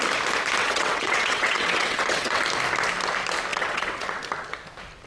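Audience applauding: dense clapping that thins out and dies away about four and a half seconds in.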